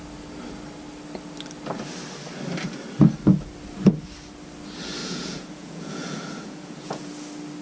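Handling noise as a t-shirt is picked up and moved: three soft knocks about two and a half to three and a half seconds in, then several short breaths out through the nose close to the microphone. A faint steady hum runs underneath.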